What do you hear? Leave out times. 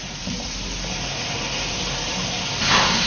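A faint low rumble.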